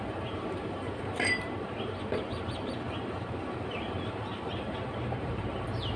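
Tableware clinking: one sharp ringing clink a little under one and a half seconds in, a softer knock shortly after and two more clicks near the end. Faint bird chirps sound in the background over a steady low hiss.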